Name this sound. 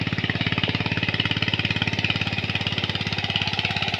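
power tiller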